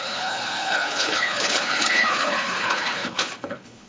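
Cordless drill/driver whining as it drives a screw into the wooden stand to mount a C-clip, its pitch rising slightly and then dipping. The motor stops about three and a half seconds in, followed by a few light clicks.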